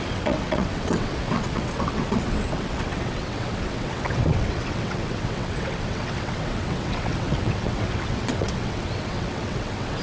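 Small fishing boat with a steady low hum under it, and a scatter of sharp knocks and clicks of gear against the boat, the loudest a single sharp knock about a second in, then a heavier low thump about four and a half seconds in, while a crappie is reeled in.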